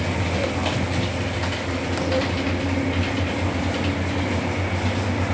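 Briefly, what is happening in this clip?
Model train running on a miniature railway layout: a steady hum from the running locomotive with wheel and rail noise.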